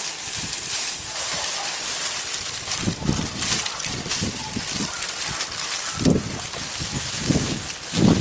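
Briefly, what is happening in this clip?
Cattle pulling at and chewing dried tree hay, leafy branches cut mainly from ash and elm: a steady rustling and crackling of dry leaves and twigs.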